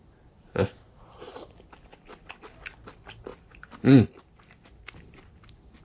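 A person chewing a mouthful of Cantonese fried rice with lettuce close to the microphone: a quick run of small, crisp crunches and mouth clicks for several seconds.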